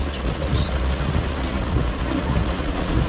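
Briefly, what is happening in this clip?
Rain on a moving car's windshield and roof, heard from inside the cabin over a steady low rumble of engine and tyres on a wet road.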